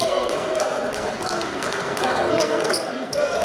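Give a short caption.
Basketball dribbling on a hardwood gym floor, repeated bounces.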